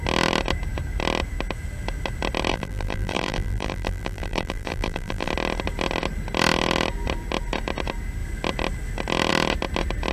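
Passenger train running, heard from inside the carriage: a steady low rumble under irregular rattling and clattering, with a couple of longer noisy surges about six and a half and nine and a half seconds in.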